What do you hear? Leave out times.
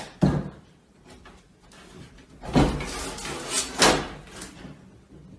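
A cat jumping at a door and hanging from its lever handle: the door bumps and rattles in a few knocks.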